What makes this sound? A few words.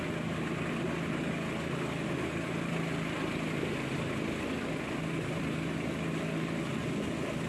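boat engine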